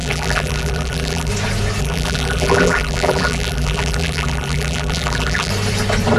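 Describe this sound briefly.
Gorenje WA 65205 washing machine drum turning through a wash, heard from inside the drum: water and suds sloshing over the perforated steel under a steady low hum.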